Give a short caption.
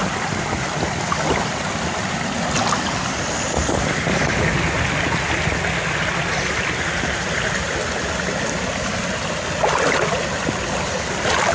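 Shallow rocky creek running over stones.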